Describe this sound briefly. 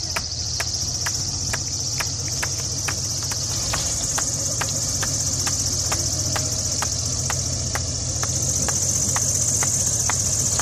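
MX2 aerobatic plane's propeller engine idling as it taxis, a low steady rumble that grows louder as it comes closer.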